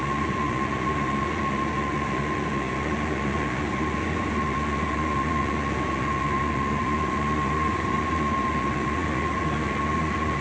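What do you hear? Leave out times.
Aeroplane engine running steadily, heard from inside the cabin as a loud, even drone with a steady high-pitched whine over it.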